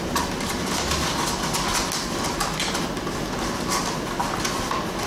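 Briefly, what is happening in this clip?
Stiff diffuser paper rustling and crackling as hands roll it into a tube and handle it. Scattered small clicks and taps of plastic parts run through it, over a faint steady low hum.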